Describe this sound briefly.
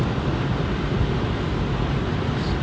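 Steady road and wind noise inside a car cruising on a motorway, mostly low-pitched, with a faint engine hum running through it.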